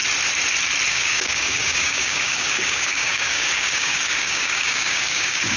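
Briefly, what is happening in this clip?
Chicken breast pieces sizzling steadily in hot oil in a frying pan, with a few light clicks of metal tongs turning them.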